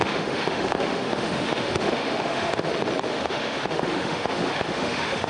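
Aerial fireworks bursting overhead with a dense, steady crackle of many small pops, and sharper cracks scattered through it.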